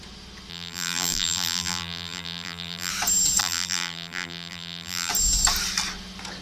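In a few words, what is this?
welding machine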